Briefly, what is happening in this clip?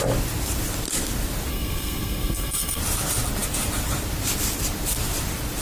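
Felt-tip marker pens being handled.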